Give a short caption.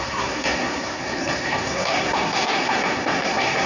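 Heavy machinery pulling a heat exchanger out: a steady mechanical running noise with repeated sharp metal clanks and several brief high-pitched squeals.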